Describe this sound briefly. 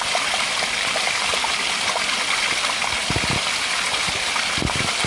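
A small rocky mountain stream rushing and splashing over stones: a steady rush of water with scattered sharper splashes.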